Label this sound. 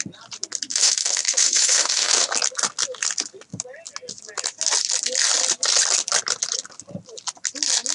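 foil wrapper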